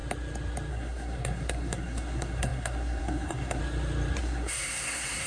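A small hammer tapping quickly and lightly on a small piece of flat steel resting on an anvil, about five sharp metallic taps a second. About four and a half seconds in, the tapping gives way to an electric drill running, boring into the steel.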